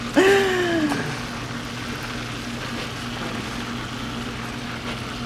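Salt cod pieces frying in a pan of hot oil, a steady low bubbling with a constant hum under it. About half a second in comes a short hummed voice, its pitch rising and then falling.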